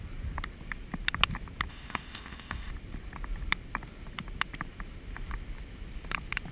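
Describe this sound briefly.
Scattered small clicks and rustles of a player moving through wet forest undergrowth.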